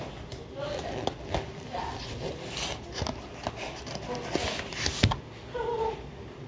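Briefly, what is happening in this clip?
Rustling and light clicks of a stack of flipbook paper being handled, irregular throughout.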